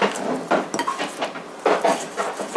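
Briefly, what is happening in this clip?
Dough being kneaded by hand in a china bowl.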